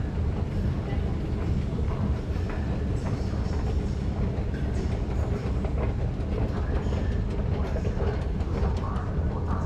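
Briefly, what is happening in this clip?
Steady low rumble of an underground MRT station, with faint voices now and then.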